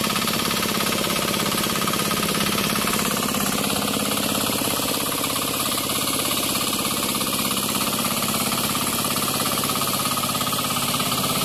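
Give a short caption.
Engine of a walk-behind 'turtle tiller' hand tractor running steadily under load as it pulls its cage wheels and tiller through a flooded, muddy rice paddy.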